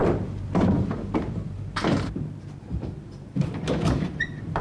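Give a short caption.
A door being opened and shut.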